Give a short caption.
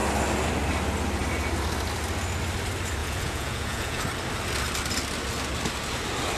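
Hitachi diesel-electric locomotive passing, its engine humming low.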